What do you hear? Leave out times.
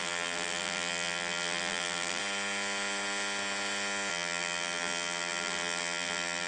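AC TIG welding arc on a cracked cast-aluminium engine block.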